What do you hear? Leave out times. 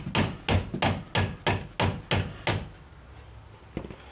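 Rubber mallet striking a Jeep Wrangler TJ's front wheel hub bearing assembly, knocking it loose from the steering knuckle.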